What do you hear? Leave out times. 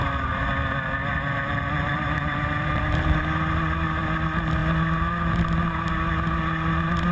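Rotax 125cc two-stroke Minimax kart engine heard from onboard at racing speed, its pitch climbing slowly through the revs down each straight.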